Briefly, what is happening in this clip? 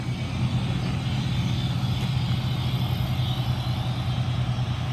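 A steady low rumble while a small electric radio-controlled warbird model flies its approach overhead.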